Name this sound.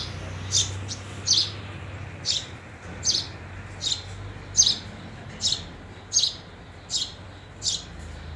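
sparrow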